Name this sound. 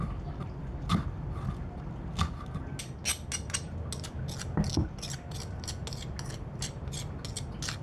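knife and pestle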